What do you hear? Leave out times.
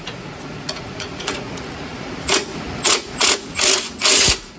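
Ratchet wrench turning the threaded rods of two coil-spring compressors on a Jeep Cherokee's front coil spring, compressing the spring further for removal.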